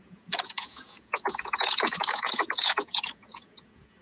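Typing on a computer keyboard: a quick run of keystrokes that starts about half a second in, comes thickest in the middle and stops a little after three seconds.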